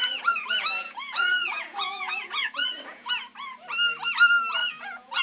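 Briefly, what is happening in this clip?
A litter of three-week-old beagle puppies baying and howling together.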